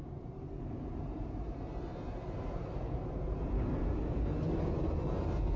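Audi RS 5 Cabriolet's V8 engine running, growing steadily louder.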